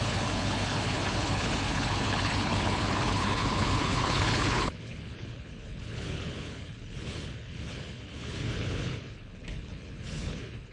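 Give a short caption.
Old Chevrolet pickup's engine running steadily just after being brought back to life, loud and close.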